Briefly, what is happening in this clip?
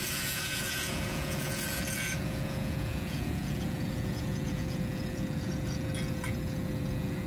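Handheld angle grinder grinding on a steel pipe joint in two bursts.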